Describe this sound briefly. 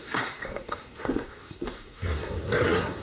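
Husky gnawing on a large bone chew: irregular sharp clicks and scrapes of teeth on bone.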